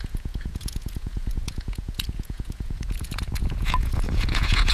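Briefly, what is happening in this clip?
Snow crunching and scraping under someone moving through a deep drift, with a fast low flutter and rumble from wind buffeting the camera's microphone.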